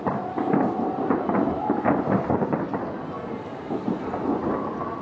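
Aerial fireworks shells bursting in rapid succession, a dense, continuous rumble of booms and crackles with no pause.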